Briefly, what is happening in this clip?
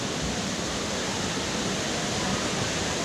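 A waterfall running full with high water: a steady rush of falling water, growing slightly louder.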